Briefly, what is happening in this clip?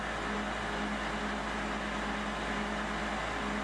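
Truck-mounted core drilling rig running at a steady speed: an even, unchanging machine drone with a constant low hum.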